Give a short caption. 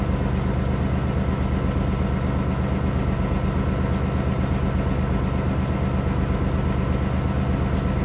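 Diesel locomotive engine idling steadily with a low, even hum.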